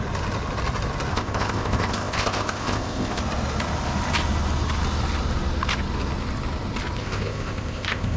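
SUV towing an empty boat trailer driving past, a steady low engine and tyre rumble that swells a little midway, with a few short sharp clicks.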